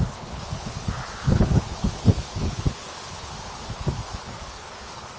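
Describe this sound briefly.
An Arabian horse's hooves thudding dully and unevenly on a sand arena surface as it is ridden. Leaves rustle in the wind behind.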